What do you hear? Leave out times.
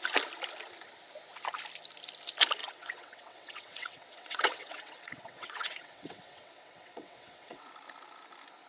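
Canoe paddle strokes in calm water.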